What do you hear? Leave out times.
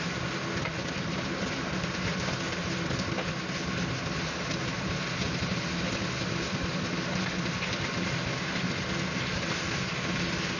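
Beef cubes sizzling steadily as they brown in a frying pan, with a few light clicks as metal tongs turn them.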